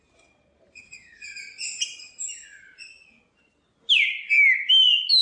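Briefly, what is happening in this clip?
A saltator singing.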